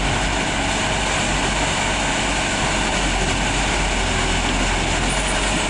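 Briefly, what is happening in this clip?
Aquatic weed harvester running steadily: its engine hums while the side paddle wheels churn and splash through the water.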